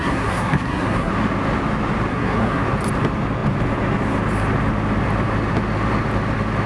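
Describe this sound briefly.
Steady road and engine noise of a moving car, heard from inside the cabin.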